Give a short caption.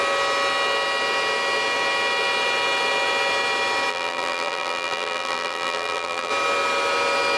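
Bitmain Antminer S9 SE bitcoin miner running, its cooling fans spinning at high speed: a steady, unchanging hiss with several steady whining tones on top.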